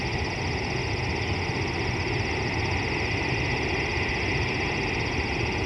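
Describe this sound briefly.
Steady outdoor ambience.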